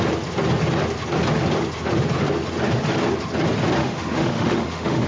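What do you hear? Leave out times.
John Deere 1025R subcompact tractor running with a John Deere 327 small square baler working behind it: a dense mechanical clatter with a steady run of knocks over the engine noise.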